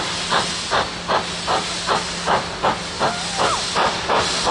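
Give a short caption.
AC16 class 221A steam locomotive, a 2-8-2, working hard with a train: a steady rhythm of exhaust chuffs that quickens as it approaches, over steam hissing from the cylinder drain cocks.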